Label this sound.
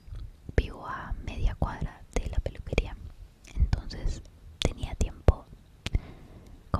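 whispering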